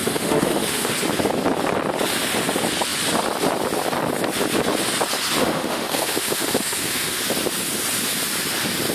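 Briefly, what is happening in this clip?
Wind blowing across the camera's microphone, a continuous rushing noise that swells and eases in gusts.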